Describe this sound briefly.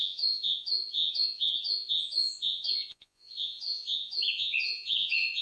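A small bird singing high chirping phrases that become a long fast run of repeated notes.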